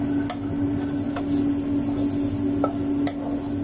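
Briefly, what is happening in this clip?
Diced onion, carrot and barbecue pork sizzling in a nonstick frying pan while a wooden spatula stirs them, with occasional light taps over a steady hum.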